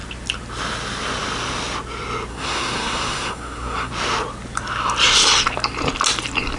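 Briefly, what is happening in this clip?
Close-up chewing and slurping of instant ramen noodles, with breathing between mouthfuls and scattered short clicks.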